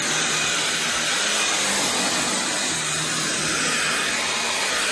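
LG CordZero A9 Kompressor cordless stick vacuum running steadily on turbo power, its floor head being pushed over carpet.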